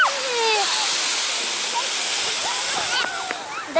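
Inflatable snow tubes sliding fast down packed snow: a steady rushing hiss that thins out near the end. High children's calls ring out over it in the first second and again briefly about three seconds in.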